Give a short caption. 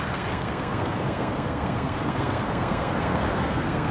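Sea waves washing and breaking over rocks: a continuous rush of surf that swells and eases.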